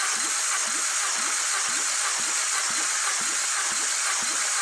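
Hyundai 1.4-litre 16-valve G4FA inline-four being cranked over for a compression test: a steady whirring of the cranking, with a light pulse about twice a second as the tested cylinder comes up on compression.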